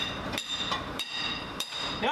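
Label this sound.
hammer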